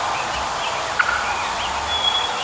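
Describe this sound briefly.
Eastern wild turkeys calling faintly: several rattling gobbles among scattered short sharp calls and clicks, with small birds chirping.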